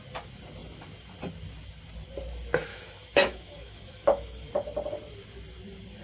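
A few scattered light knocks and clicks over faint room hiss, the loudest about three and a half seconds in and a quick run of three about five seconds in.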